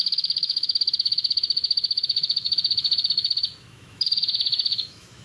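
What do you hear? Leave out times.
Belalang kecek katydid stridulating with a high, dry buzz.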